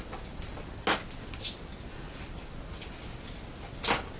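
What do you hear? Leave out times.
Cardboard shipping box being opened by hand: scattered sharp clicks and scrapes.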